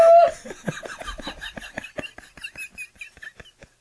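A man's helpless laughter: a loud voiced laugh breaks off about half a second in and turns into a run of quiet, breathy gasps, several a second.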